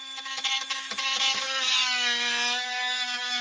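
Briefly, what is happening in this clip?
Cordless oscillating multi-tool cutting through a plastic RV sewer pipe.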